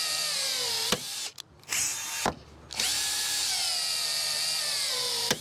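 Cordless drill running in three bursts, its whine sagging in pitch under load and each burst ending in a sharp snap, as blind rivets are pulled and their mandrels break off, riveting a snorkel mounting bracket to the van body.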